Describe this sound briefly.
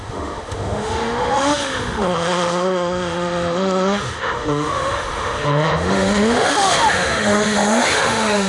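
Rally car engine on a gravel stage, revs rising and falling repeatedly as the driver works the throttle and gears, growing louder as the car approaches.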